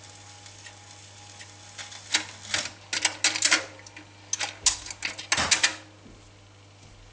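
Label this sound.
record changer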